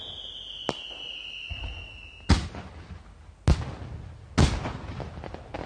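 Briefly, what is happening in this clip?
Fireworks display: a run of sharp bangs from shells bursting, with crackling in between.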